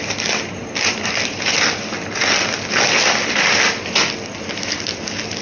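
Plastic courier mailer and inner poly packet crinkling and rustling as they are handled and torn open by hand, in irregular bursts with the loudest rustling about halfway through.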